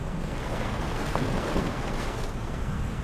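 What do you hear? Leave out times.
Surf breaking and rolling in.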